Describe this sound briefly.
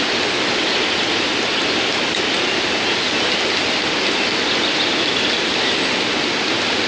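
Steady rush of river water at a dam.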